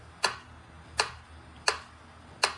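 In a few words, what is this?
metronome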